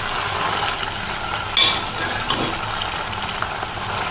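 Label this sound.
frying pan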